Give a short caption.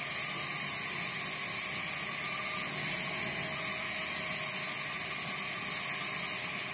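Sawmill band saw running and cutting a teak slab.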